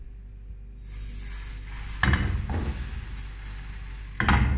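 Mutton kebab mince sizzling on a ridged grill pan, a steady hiss that sets in about a second in. Two louder pats come as the patty is pressed flat with the hand.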